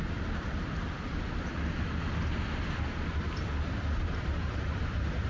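Steady city street ambience: a low traffic rumble under an even hiss, with a few faint clicks.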